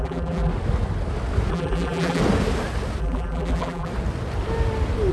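Small sea waves washing over a rocky shore, with wind buffeting the microphone as a low rumble; the wash swells briefly about halfway through.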